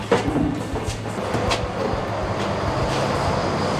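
Large particleboard sheets being carried and handled: a few sharp knocks, about a second apart, over a steady rumbling din.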